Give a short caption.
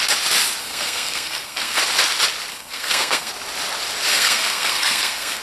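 Sacks of fallen leaves being handled and emptied, the leaves rustling and crackling as they are tipped out and spread by hand.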